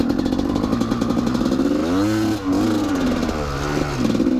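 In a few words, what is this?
motorcycle engine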